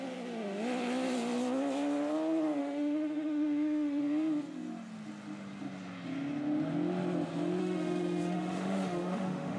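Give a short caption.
Autograss race car engines revving hard on a dirt track, rising and falling in pitch as the cars brake and accelerate through the bends.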